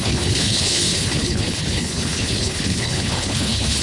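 Water pouring into a hot steel wok of frying chicken and garlic, a steady splashing hiss that brightens about half a second in.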